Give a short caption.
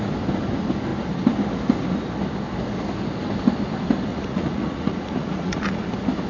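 Electric multiple-unit passenger train rolling past along the platform: a steady low hum, with sharp clacks of the wheels over rail joints and a few brief high squeaks from the wheels.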